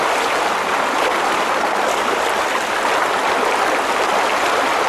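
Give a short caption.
Steady rushing of moving water, like a stream, with small trickles and light splashing clicks scattered through it.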